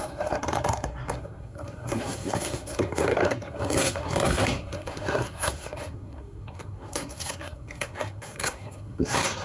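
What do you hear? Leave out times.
A small cardboard box opened by hand.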